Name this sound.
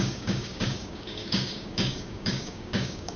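clicks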